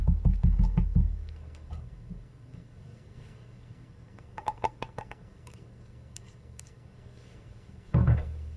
ink writing
Writing on paper with a dip pen. Misc ink bottle sounds and paper shuffling.